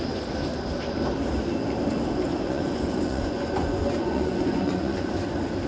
Sound effects > Vehicles
05.tram incurve town
In the city centre of a mid-sized Finnish city, a tram is driving in a curve. The driving speed is relatively slow, and the sound sample consists of the tram sound. Recorded on a Samsung Galaxy phone.
moving, tram, turn